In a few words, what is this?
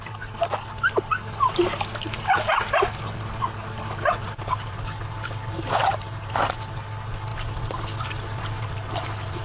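dog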